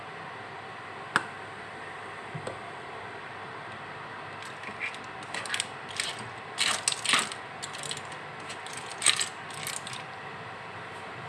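A spatula tossing spaghetti and clams in a nonstick frying pan: clam shells clinking and clattering and the spatula scraping the pan, in a run of short bursts through the second half. A single sharp click comes about a second in.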